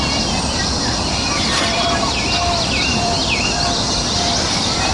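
Birds chirping in short, swooping calls over a steady high hiss, with a repeated short note from about one and a half seconds in. A single sharp click about one and a half seconds in.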